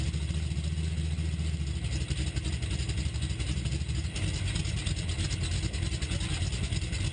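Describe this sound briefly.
Dirt-track race car engine idling, heard from inside the cockpit.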